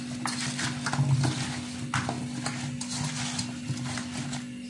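Scattered light clicks and taps at irregular intervals, over a steady low hum.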